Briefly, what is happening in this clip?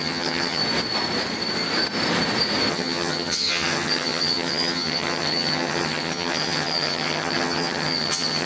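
Biscuit packing line running: steady clattering machinery noise from the chain conveyors and tray transfer, with a constant high-pitched whine.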